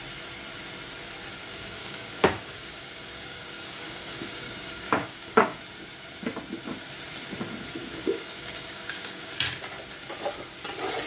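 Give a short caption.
Rice frying in ghee in a stainless steel pot over a high gas flame, sizzling steadily. A metal spatula scrapes and clinks against the pot at irregular moments as the rice is stirred.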